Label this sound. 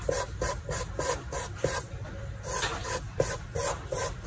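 charcoal drawing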